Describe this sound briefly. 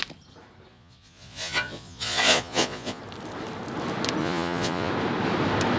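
A steel shovel digging into rocky, sandy soil: the blade scrapes and crunches through gravel and stones, with stones clinking.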